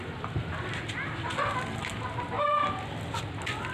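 A few short pitched bird calls over a steady background, the loudest just under three seconds in.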